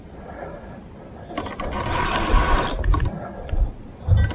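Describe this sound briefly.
Large carp spinning reel working while a hooked carp is being played.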